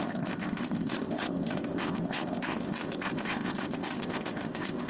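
Irregular small clicks and crackles, several a second, from hands squeezing and mixing chicken pieces in a wet spice marinade in a steel bowl while powder is shaken from a plastic spice packet over it.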